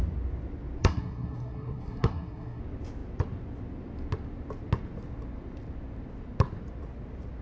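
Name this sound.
basketball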